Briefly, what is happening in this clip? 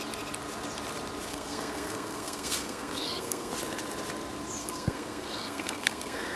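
Soft patter and crunching of a small dog's paws moving through fresh snow, over a faint steady hum.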